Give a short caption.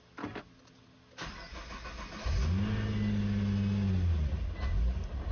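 2015 Nissan GT-R's twin-turbo V6 being started on a Cobb Stage 1+ Big SF intake tune.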